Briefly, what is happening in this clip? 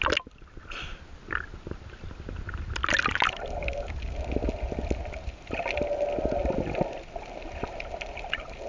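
Water heard through an underwater camera housing: muffled sloshing and gurgling.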